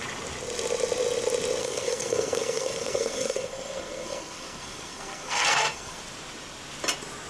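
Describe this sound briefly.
Scattered clinks and knocks of cookware and metal utensils being handled, about a dozen irregular strikes.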